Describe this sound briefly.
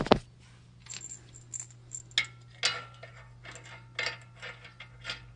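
Rapid metallic clicking and light ringing as black conversion studs and lug nuts are turned by hand on a bare wheel hub.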